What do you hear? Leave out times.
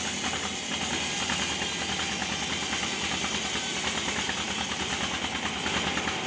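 Engine-driven bandsaw mill running steadily, its band blade sawing lengthwise through a large log.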